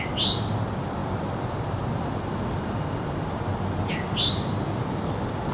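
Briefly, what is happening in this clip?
Chickadees at a nest box.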